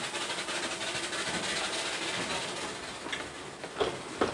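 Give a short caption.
Small vertical-boiler narrow-gauge steam locomotive, a De Winton-type engine, pulling away with its coaches.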